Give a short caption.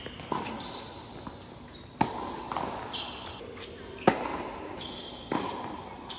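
Tennis rallies on a hard court.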